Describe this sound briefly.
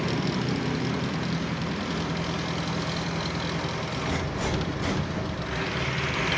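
Mitsubishi 4D30 four-cylinder diesel engine idling steadily, with a light valve-train clatter from valve clearances that have opened up and need adjusting.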